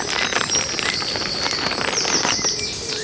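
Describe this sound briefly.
Birds singing, with repeated high trilled phrases over steady outdoor ambience, while plastic food bags are crinkled and rustled in several short bursts.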